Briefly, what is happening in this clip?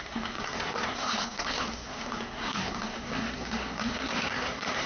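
Hand-cranked 3D-printed circular sock knitting machine running, its plastic cam ring driving the needles up and down in their slots with a rapid, irregular clicking and clattering as it knits a tube of yarn.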